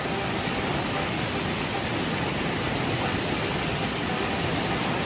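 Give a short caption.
Whitewater rapids rushing over rocks: a loud, steady wash of fast water.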